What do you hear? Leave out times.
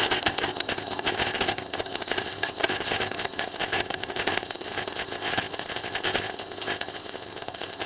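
Mountain bike rolling downhill over a rough gravel road: steady tyre and wind noise with constant small rattles, and a thin steady whine running through it.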